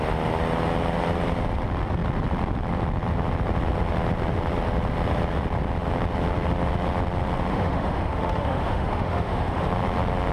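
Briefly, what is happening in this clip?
Loud rushing wind over an open microlight trike cockpit, buffeting the microphone.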